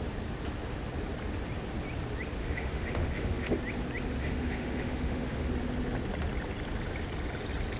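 Steady low wash of water and wind around a boat, with a run of about ten short high chirps, roughly three a second, in the middle, and a few light clicks.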